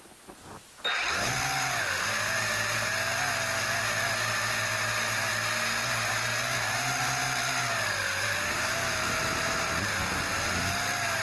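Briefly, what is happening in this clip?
Intruder UFO quadcopter's electric motors and propellers running right beside the camera, a steady whine whose pitch rises and falls.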